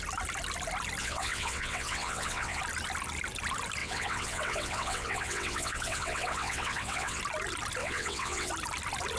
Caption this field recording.
It's a funny name for a river, but there's nothing about a train there ! The river is called Train. It's a small stream inside a quiet district.